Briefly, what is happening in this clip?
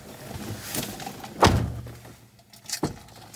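Clicks, knocks and light rattles of things being handled.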